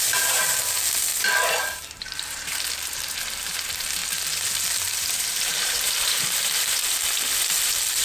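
Speckled trout fillets frying in butter and olive oil in a hot cast-iron skillet: a steady sizzle that dips briefly about one and a half seconds in, then grows louder as the fillets go into the fat.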